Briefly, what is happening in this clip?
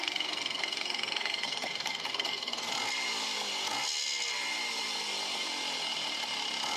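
1975 Bultaco Sherpa T 350's single-cylinder two-stroke engine running steadily.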